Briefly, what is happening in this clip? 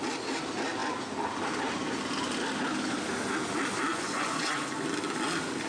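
Stand-up jet ski engine running and revving, its pitch rising and falling with the throttle, along with the rush of water and spray from the hull as it turns.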